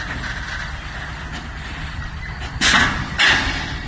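A heavy dump truck with a full trailer pulling away, its diesel engine a steady low rumble. About three seconds in come two short, loud hisses of air from its air brakes.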